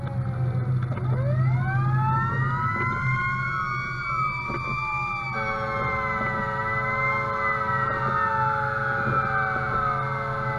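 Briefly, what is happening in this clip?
Fire engine siren wailing in slow rising and falling sweeps, with two long steady horn blasts.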